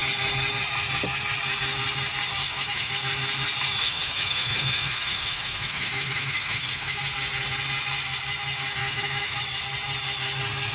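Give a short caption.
Small LEGO electric motor running steadily, its plastic gears and crank linkage whirring and clattering as they rock a computer mouse back and forth.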